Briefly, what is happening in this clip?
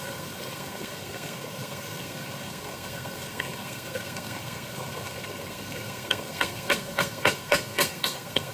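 Hammer blows nailing bamboo slats onto a wooden frame.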